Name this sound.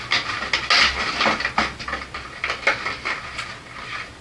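plastic packaging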